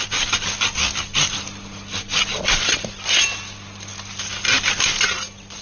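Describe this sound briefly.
Serrated saw edge of a folding camping shovel sawing through a live tree branch. The back-and-forth strokes come in several quick runs with short pauses between them, over a steady low hum.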